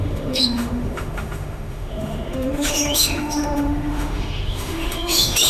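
Small birds giving short high chirps, loudest near the end, over low drawn-out cooing calls, typical of doves.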